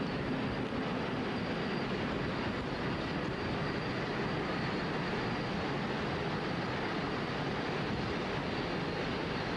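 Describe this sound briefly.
Freight train of coal hopper wagons rolling steadily across a steel girder railway bridge: a continuous rumble of wheels on rails, with a faint steady whine above it.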